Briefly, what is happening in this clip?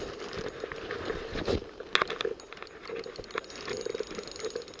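Handling noise from a salmon rod being carried through bushes: irregular knocks, clicks and scrapes of the cork handle and spinning reel, with leaves and branches brushing past, over a steady rush of the river.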